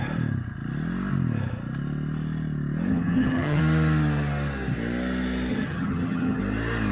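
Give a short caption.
Dirt bike engine revved hard in repeated surges, rising and falling, as the bike struggles for grip on a slick muddy hill climb.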